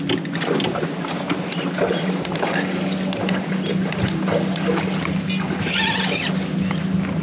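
Spinning reel being cranked in quick ticking turns while a hooked fish is fought on the rod from a kayak, with a steady low hum under it.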